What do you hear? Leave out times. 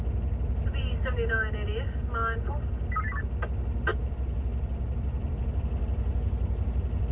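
Cat D11T bulldozer's C32 V12 diesel engine idling steadily, a low rumble heard inside the cab.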